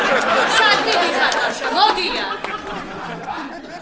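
Overlapping voices: several people talking at once, with a few light clicks in the first second.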